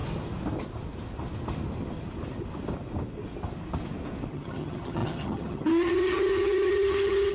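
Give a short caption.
Narrow-gauge steam train running, with its carriages rumbling and clattering over the rail joints, heard from a carriage window.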